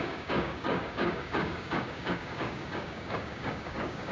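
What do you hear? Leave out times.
Steam tank locomotive of the Caledonian Railway 439 Class (0-4-4T) working a passenger train, its exhaust chuffing in sharp, even beats.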